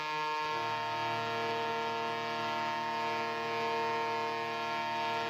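Hockey goal horn sounding one long, steady blast that starts abruptly just after the beginning and holds without a break.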